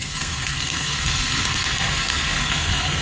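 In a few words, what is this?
frying oil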